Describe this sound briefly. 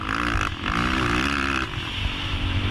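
Honda TRX450ER quad's single-cylinder four-stroke engine revving up and dropping back over and over as it is ridden hard round a motocross track, with sharp clattering knocks throughout.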